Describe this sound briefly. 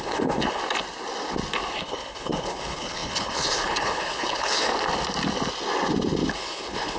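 Footsteps on rocks and loose stones, with irregular knocks and scrapes.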